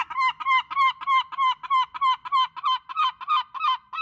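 Gull calling: a harsher drawn-out call at first, then a rapid, even series of short yelping calls, about four a second.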